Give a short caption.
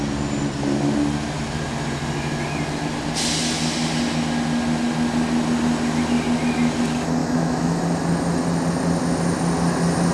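Class 170 Turbostar diesel multiple unit running past on its underfloor diesel engines: a steady low drone of a few held tones that grows a little louder.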